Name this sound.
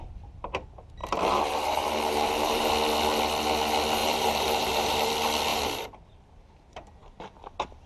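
power drill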